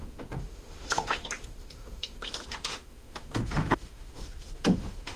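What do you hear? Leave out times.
Water draining from a washing machine's small emergency drain hose at the pump filter, trickling and dripping, with irregular small clicks of the plastic hose, flap and filter cap being handled.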